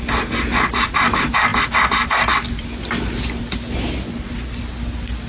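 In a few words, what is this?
testing stone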